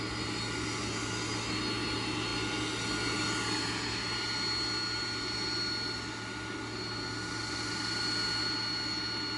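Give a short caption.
Boeing 747-400 Dreamlifter running on the ground as it is towed by a tug: a steady low hum with a thin, constant high whine.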